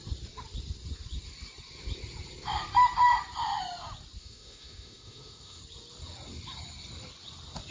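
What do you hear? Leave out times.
Roosters crowing.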